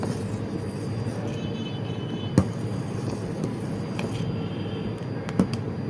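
Metal ladle stirring palm-fruit pulp and milk in a steel pot as it heats toward a boil: a few light clinks of ladle on pot, the sharpest about two and a half seconds in, over a steady low hiss.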